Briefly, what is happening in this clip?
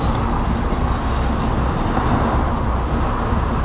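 Double-stack intermodal freight train rolling past: a steady low rumble of wheels on rail.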